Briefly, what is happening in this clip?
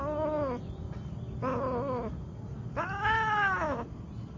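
Domestic cats mating, the mounted cat yowling.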